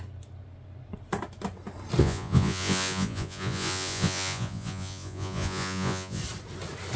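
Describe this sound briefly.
Cardboard box and packaging being handled and opened: a few sharp clicks and taps.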